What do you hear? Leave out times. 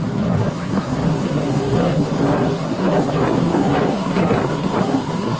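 Wind rushing and buffeting over the microphone of a vehicle moving along a road, a loud rumbling noise that swells and dips, with the vehicle's running noise beneath.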